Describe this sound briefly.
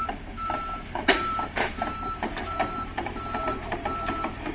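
Komatsu PC45MR mini excavator's diesel engine running while it drives down loading ramps off a truck, its travel alarm beeping in a rapid regular on-off pattern, with sharp clanks and knocks as the tracks come over the ramps.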